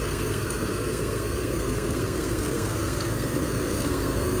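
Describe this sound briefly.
A CLAAS Mega 204 combine harvester runs steadily under load while harvesting dry corn, its diesel engine and threshing machinery humming continuously.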